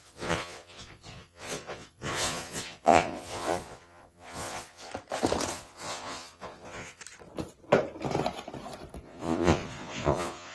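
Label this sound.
plastic wrapping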